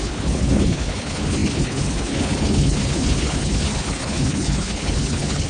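Torrential typhoon rain pouring onto pavement, a dense steady hiss with a low rumble underneath.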